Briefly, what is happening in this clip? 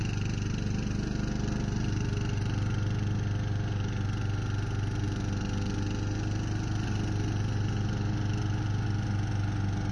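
Castelgarden XT 190 HD ride-on lawn tractor running steadily while mowing, its engine a constant even drone.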